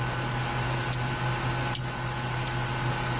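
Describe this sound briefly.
Steady hum of a running motor, with a few separate small clicks and taps from hands and a screwdriver working at a breaker panel.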